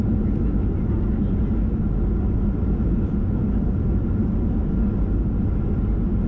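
Steady engine and air rumble inside an airliner cabin in flight, with a constant hum over it.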